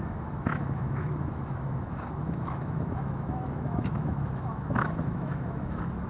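A horse's hooves thudding on grass turf as it lands over a show-jumping fence and canters on. Scattered hoof hits, the sharpest just under half a second in and about four and a half seconds in, sound over a steady low hum.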